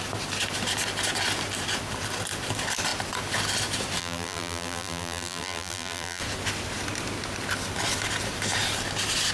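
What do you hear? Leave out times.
Paper sticker sheet being bent and stickers peeled from it by hand: faint rustling and crinkling of paper with scattered light clicks and taps.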